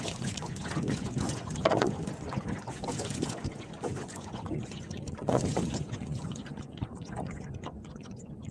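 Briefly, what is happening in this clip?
Water splashing and dripping as a wet fishing net is hauled hand over hand into a small boat.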